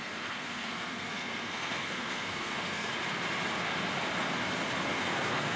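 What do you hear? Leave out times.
Intermodal freight train of wagons carrying lorry trailers rolling past on the track, a steady rumbling wheel-and-rail noise that grows gradually louder.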